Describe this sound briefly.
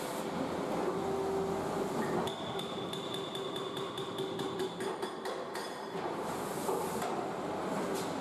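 Hydraulic breaker (hydraulic hammer) on an Atlas wheeled excavator hammering into a brick wall: a fast, continuous rattle of blows. A steady whine comes and goes over it.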